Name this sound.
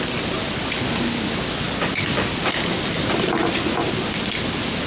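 clicks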